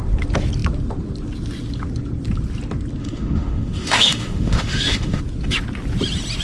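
Wind on the microphone and water slapping a kayak hull on open sea make a steady low rumble. A few short clicks and scratchy noises come through it, the loudest about four seconds in.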